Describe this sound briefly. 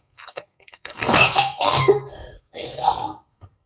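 A Doritos chip bag crinkling and crackling as it is pulled open and handled, in irregular bursts with short pauses between them.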